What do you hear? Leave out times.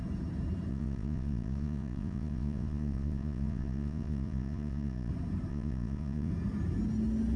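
Embraer ERJ-145's rear-mounted Rolls-Royce AE 3007 turbofans heard from inside the cabin, running with a steady hum during the taxi onto the runway.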